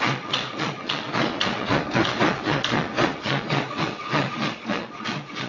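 Quick, repeated knocking on the aluminum door frame and doorway, the strongest knocks about two a second with lighter ones between, as the frame is fixed into place.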